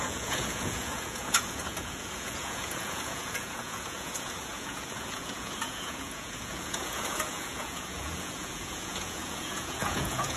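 Steady rain falling on a sailboat and its cockpit canvas, with a few sharp drip taps, the clearest about one and a half seconds in.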